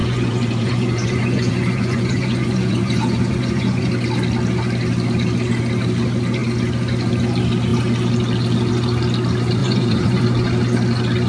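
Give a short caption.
Steady hum of reef aquarium equipment with water circulating in the tank, unchanging throughout.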